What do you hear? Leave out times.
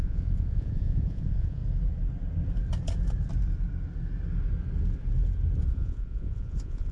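Steady low rumble of road and engine noise inside a moving car's cabin, with a few brief clicks along the way.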